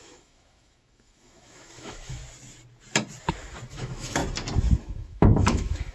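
A closet door being handled: a few sharp clicks and knocks, with low thumps loudest about four and a half to five and a half seconds in.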